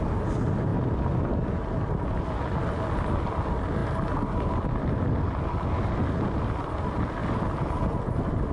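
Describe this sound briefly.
Wind buffeting the microphone over the rolling noise of a Cyrusher Trax fat-tyre e-bike being ridden, with a faint steady whine.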